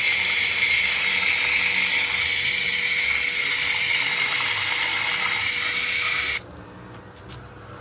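Tap water pouring from an outdoor faucet into a stainless steel bowl of sprat fish as they are rinsed by hand, a steady hiss that stops suddenly about six and a half seconds in.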